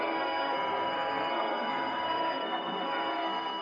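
Steady hiss with several thin, high, unchanging whining tones over it: the noisy background of an old sampled film or documentary soundtrack, just before its narration starts.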